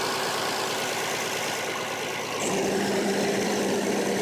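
Heavy truck's Caterpillar diesel engine running in an open engine bay, with its large mechanical-driven cooling fan turning: a loud, steady running noise. About two and a half seconds in it gets louder and a steady low hum joins it.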